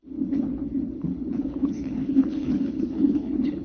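Fetal heart monitor's Doppler ultrasound sound during a non-stress test: the baby's heartbeat as a continuous pulsing whoosh. It starts abruptly a fraction of a second in.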